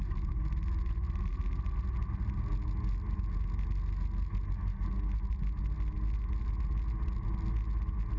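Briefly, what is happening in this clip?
Honda Foreman four-wheeler running under way, heard from a camera mounted on the ATV itself.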